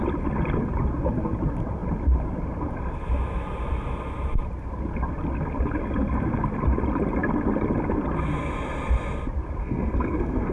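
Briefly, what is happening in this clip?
Scuba diver breathing through a regulator underwater.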